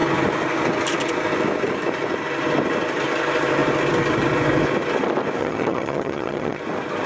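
Outboard motor of a river pirogue running steadily under way, its note changing about four and a half seconds in.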